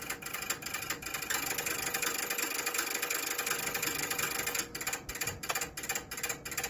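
Relays in the Elecraft KPA1500 amplifier's built-in antenna tuner clicking in an irregular rapid series as it hunts for a match for a 40 m doublet. The wet ladder line has thrown the SWR so far off that the tuner cannot correct it.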